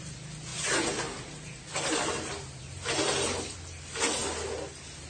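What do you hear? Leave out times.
Buffalo being milked by hand.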